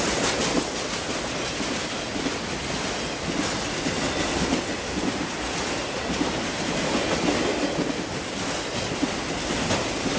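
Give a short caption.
Autorack freight train passing close by: a steady rumble of steel wheels on the rails with a rhythmic clatter over the joints.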